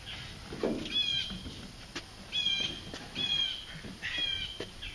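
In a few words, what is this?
bird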